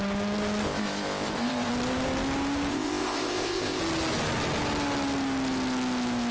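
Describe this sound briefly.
A racing engine heard from onboard, held at high revs, its pitch rising and falling through the corners with a few sudden drops, over a steady rush of wind and road noise.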